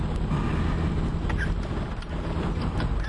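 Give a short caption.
Strong tornado winds buffeting a car, heard from inside as a loud, steady low rumble.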